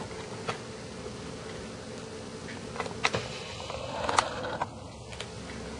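Domestic cat purring, a steady low buzz, with a few light clicks and taps of handling.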